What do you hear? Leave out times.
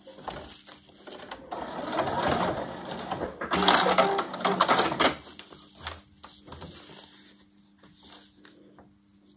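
Electric sewing machine topstitching in short runs.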